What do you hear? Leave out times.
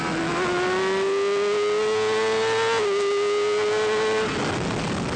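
BMW S1000RR's inline-four engine pulling hard at high revs, with wind noise.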